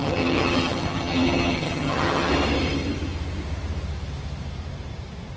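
A train passing over a level crossing at speed. It swells to its loudest about one and a half to two and a half seconds in, with a high ringing from the wheels, then fades away.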